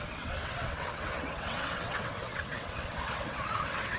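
Several 1/8-scale RC off-road buggies racing on a dirt track: a steady whirring hiss of motors and tyres on dirt, with faint whines rising and falling as the cars accelerate and brake.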